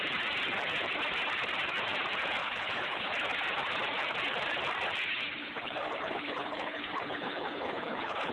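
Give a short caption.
Speedboat under way at speed: a loud, steady rushing noise of the running boat.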